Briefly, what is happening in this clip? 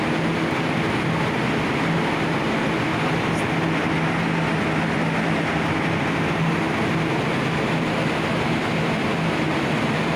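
Ship's machinery running steadily: an even rushing noise with a constant low hum.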